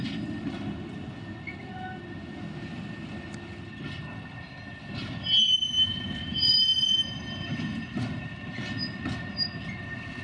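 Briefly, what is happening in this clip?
Hybrid shunting locomotive and empty container flat wagons rolling slowly along yard track.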